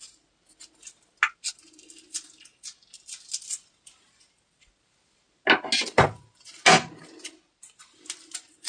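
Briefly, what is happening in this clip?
Clear slime being squeezed out of plastic bags onto a plastic tray: sparse faint crinkles and clicks.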